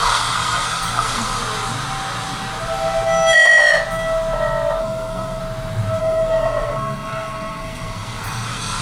Degesch, eine Audioinstallation im Marzili
Jetzt Kunst 2011, Kunstausstellung in der Nachsaison, Rudy Decelière, Audiointallation, installation sonore, Degesch, le son est und nuée invisible, emplissant lair
16 October 2011, 15:40